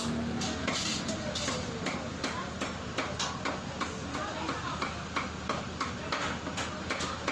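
A cleaver chopping sisig on a round, metal-rimmed chopping block: a quick, uneven run of sharp blows, about two to three a second. Voices run underneath.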